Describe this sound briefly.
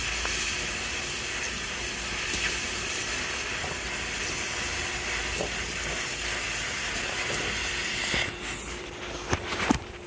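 Arc welding on structural steel.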